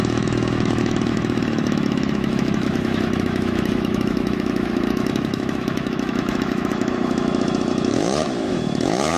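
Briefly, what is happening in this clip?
Engine of a large radio-controlled model airplane idling as the plane taxis in, growing louder as it comes closer.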